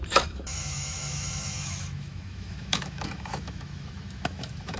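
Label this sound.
hand tools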